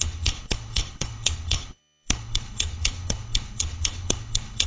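Sampled pen clicks and snaps played by a MIDI arpeggiator through a sampler: an even pattern of short, sharp clicks at about four a second in eighth notes, with the hits varying in loudness. There is a brief pause about two seconds in, then the pattern starts again.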